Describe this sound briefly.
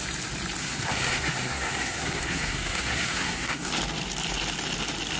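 Water spraying from a garden hose onto potted plants and soil: a steady hiss, with intermittent low rumbling.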